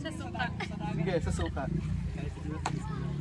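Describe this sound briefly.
Ping-pong ball bouncing on the game table.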